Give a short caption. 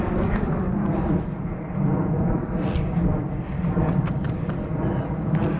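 Stunt scooter wheels rolling over rough concrete: a steady rumble with scattered small clicks and rattles.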